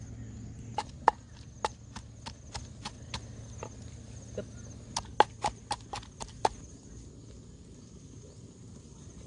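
Wooden pestle pounding chillies in a mortar: a run of sharp knocks, about three a second, that stops about seven seconds in.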